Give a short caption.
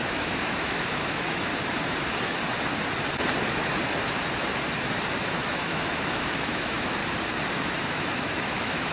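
Steady rush of the Brooks River's rapids and falls, an even, unbroken wash of water noise.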